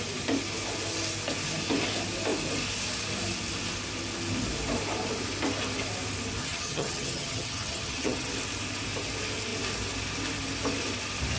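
Wooden spatula stirring and scraping a thick, oily dried-fish masala in a nonstick frying pan, the oil sizzling steadily underneath. Short knocks of the spatula against the pan come now and then. The masala is being fried down until the oil separates.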